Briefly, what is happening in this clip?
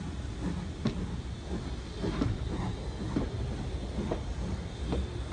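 Steam train carriages running on the track, heard from a carriage window: a steady low rumble and hiss.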